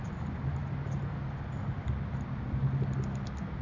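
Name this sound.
rumble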